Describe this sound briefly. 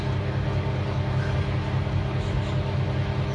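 Steady low hum with a few faint, high, falling peeps from a blue-eyed cockatoo chick calling from inside its pipped egg.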